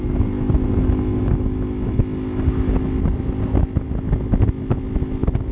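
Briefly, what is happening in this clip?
Honda Varadero 125's small V-twin engine running steadily, with wind on the microphone.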